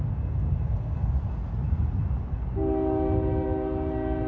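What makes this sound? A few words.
train horn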